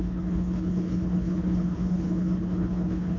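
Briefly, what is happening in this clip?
Steady vehicle hum: a constant low drone that holds one pitch throughout, over an even background rumble.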